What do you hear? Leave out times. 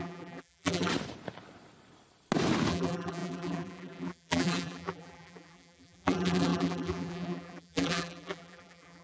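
4-inch canister firework shells fired one after another.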